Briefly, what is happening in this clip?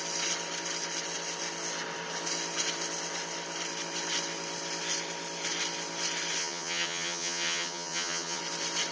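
Electric pressure washer running with a steady motor hum while its 0-degree jet sprays onto a deer hide on a wooden board, a constant hiss of water.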